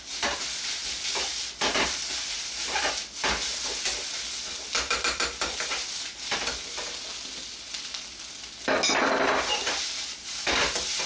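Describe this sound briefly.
Fried rice and egg sizzling in a wok while a metal ladle stirs and scrapes it, with quick clicks and knocks of the ladle against the pan. Now and then there is a louder stroke.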